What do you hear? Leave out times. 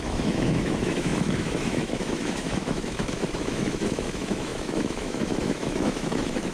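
Continuous rolling rumble of a mountain bike's tyres running downhill over packed snow, with small surges as the bike goes over bumps in the track.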